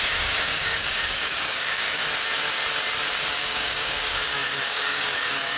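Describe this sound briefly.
Angle grinder with a 60-grit flap disc sanding the steel face of a sledgehammer head: a continuous whine and rasping grind, taking out scratches before polishing.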